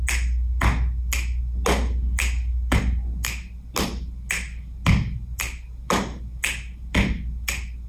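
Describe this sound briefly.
Body percussion.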